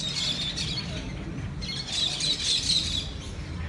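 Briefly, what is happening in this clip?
Birds chirping in trees.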